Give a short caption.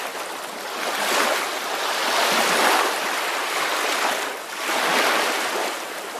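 Calm ocean waves washing onto a beach.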